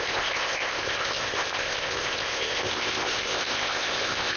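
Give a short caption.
Water running and trickling.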